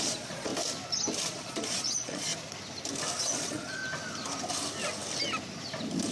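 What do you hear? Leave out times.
Chickens clucking in short, irregular calls.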